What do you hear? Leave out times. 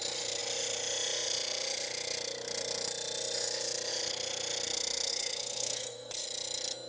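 A carbon steel carving gouge is ground on the CBN wheel of a Baldor bench grinder, making a steady hiss of steel against the wheel over the motor's even hum.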